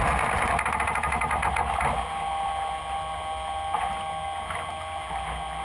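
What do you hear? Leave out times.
Supercharged racing boat engine running hard, with wind and water rushing past the deck-mounted microphone.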